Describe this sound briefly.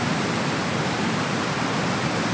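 Rushing water of a small mountain creek tumbling over a waterfall and cascade: a steady, even rush.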